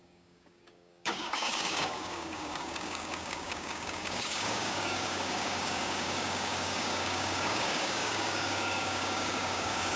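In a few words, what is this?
car engine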